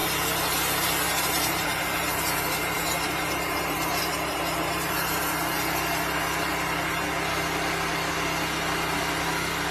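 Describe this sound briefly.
The 13-horsepower engine of a high-pressure drain jetter running steadily while its hose and nozzle blast through grease in a clogged drain, with a hiss of water spray over the engine.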